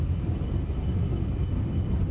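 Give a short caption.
Passenger train hauled by a Southern Railway Schools class 4-4-0 steam locomotive, heard from an open carriage window as it pulls away and gathers speed.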